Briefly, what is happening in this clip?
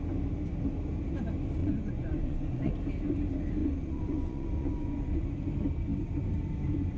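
Tram running along the track, heard from inside the car: a steady low rumble of wheels on rails, with a few faint brief high whines and an occasional sharp click.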